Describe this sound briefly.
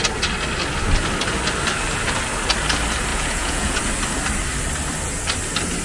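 Live steam model locomotive hissing steam.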